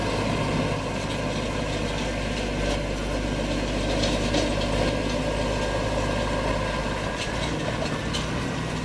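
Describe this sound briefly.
Scania semi-truck's diesel engine running steadily as it drives along a dirt road, growing louder as it comes closer.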